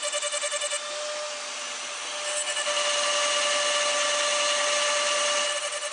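CNC spindle with a small end mill slotting through an aluminium block in trochoidal passes, cutting in an even pulse about five times a second over a steady spindle whine. About a second in, the pulsing gives way to a steady cut, which grows louder from about two and a half seconds; near the end the pulsing returns.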